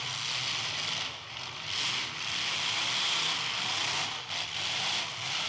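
Engines of several demolition derby cars running and revving together, loud and steady.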